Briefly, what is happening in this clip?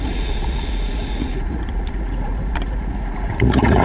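A scuba diver breathing through a regulator underwater.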